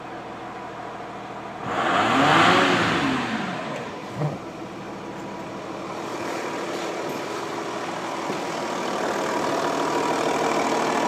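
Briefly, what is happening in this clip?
Audi A6 C5 2.5 TDI V6 diesel engine running just after starting.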